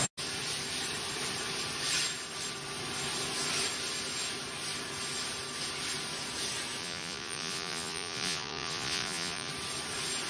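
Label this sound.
aircraft engine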